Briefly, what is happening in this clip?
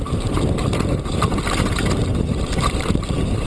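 Heavy wind buffeting and rumble on a GoPro's microphone while riding a mountain bike over grass and a stony track.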